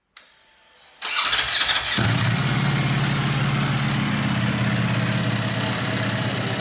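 Ducati Panigale V4's Desmosedici Stradale V4 engine being started: the starter cranks for about a second, the engine catches about two seconds in, and it settles into a steady idle.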